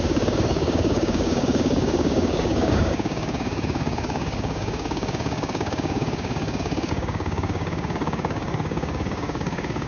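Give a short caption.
UH-60 Black Hawk helicopter's rotor and twin turbine engines running continuously, with the sound changing abruptly several times.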